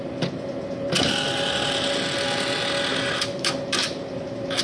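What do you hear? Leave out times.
StorageTek SL48 tape library's robotic picker at work with an LTO tape cartridge: its motors whir in short runs, punctuated by many sharp clicks, over a steady hum from the machine.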